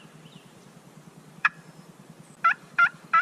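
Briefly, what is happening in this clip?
Hen-turkey yelping on a turkey call, worked by a hunter to draw in a gobbler.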